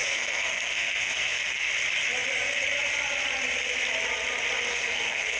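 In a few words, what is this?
applause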